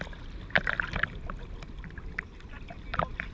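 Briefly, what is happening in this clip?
Water splashing and sloshing against a camera held at the waterline, with scattered sharp slaps.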